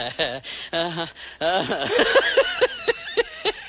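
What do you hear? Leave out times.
A high-pitched voice laughing and vocalising in quick, rapid bursts.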